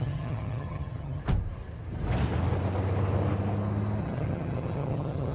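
An SUV's engine running, then revving as the vehicle pulls away, louder from about two seconds in and slowly easing off. A single sharp knock comes shortly before the revving.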